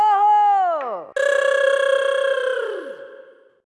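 Exaggerated comic cries of shock: a drawn-out "oh" that rises and then falls in pitch, followed by a long, high held cry that slides down and fades near the end.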